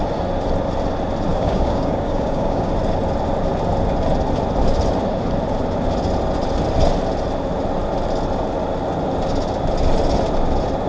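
Steady road noise inside a diesel motorhome's cab at highway speed: engine drone and tyre noise, with a faint steady hum and a few light clicks.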